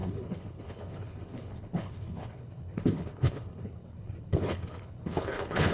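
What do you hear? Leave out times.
Cardboard snack boxes and plastic-wrapped snack packs being handled, moved and set down on a stack: a string of irregular knocks and crinkles.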